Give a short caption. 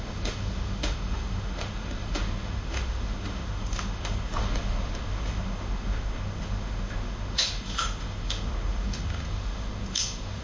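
Close-up eating sounds from a chocolate-coated ice cream bar.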